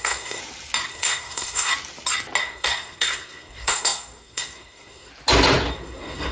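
A steel spoon clinking and scraping against a small black kadai, about a dozen sharp taps, as a tempering of green chillies and garlic in mustard oil is knocked into a pan of spinach curry. About five and a half seconds in comes one louder, longer clatter.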